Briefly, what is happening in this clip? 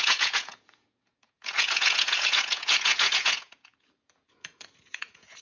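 Toy plastic fruit and vegetables being handled and cut with a plastic toy knife. The hook-and-loop fastened halves come apart with crackling rips, between light plastic clicks and taps.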